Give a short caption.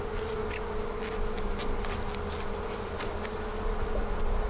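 Honeybees buzzing in a steady hum over an open hive. Scattered light clicks and knocks come from the wooden frames and the metal hive tool being handled.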